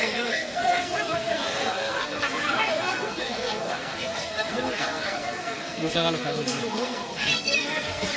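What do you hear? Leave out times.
People talking, voices going on throughout, with no other sound standing out.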